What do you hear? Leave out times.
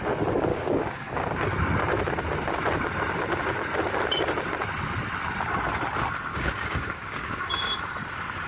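Steady wind and road noise of a car driving at speed on a highway, heard from inside the car.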